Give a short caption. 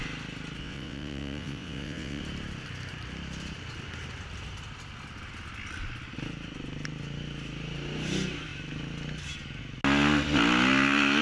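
Dirt bike engine being ridden hard, its note climbing and falling again and again as the throttle is worked, heard from the rider's helmet camera with wind rumble and rattling.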